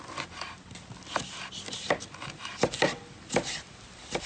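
Knife chopping pepper by hand: a series of irregular sharp knocks of the blade, the loudest near the middle.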